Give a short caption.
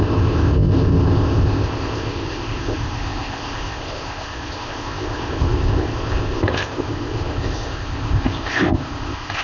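Small lead-welding gas torch flame running faintly as a lead pipe is welded to its lead base.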